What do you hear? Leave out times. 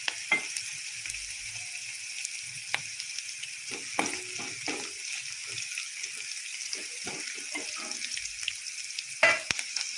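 Chopped onion, garlic and cumin seeds sizzling steadily in hot oil in a non-stick kadai.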